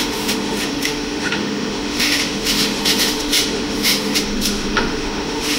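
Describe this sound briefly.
A kitchen knife cutting and peeling a fresh apple held in the hand: faint, irregular crisp snicks and scrapes of the blade through the skin and flesh.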